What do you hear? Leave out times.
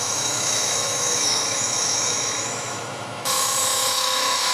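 Clicks and knocks as a wooden blank is tightened in a lathe chuck.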